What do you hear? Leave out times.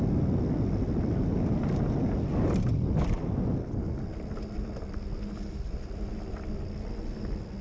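Mountain bike ridden fast along a dirt trail: wind rushing over the action-camera microphone and tyres rumbling on the ground, with a few sharp knocks and rattles from the bike over bumps.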